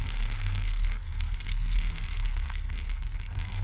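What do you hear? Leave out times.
Jeep Wrangler's engine running as it drives through snow, its pitch rising and falling with the revs, under a heavy low rumble of wind on the outside-mounted camera's microphone.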